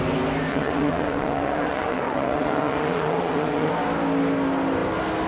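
Dirt late model race cars' V8 engines running at speed around the track. Several engines drone together, their pitch shifting slightly.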